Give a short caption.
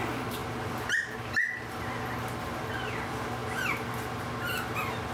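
Boston Terrier puppies yelping and squealing as they play-fight.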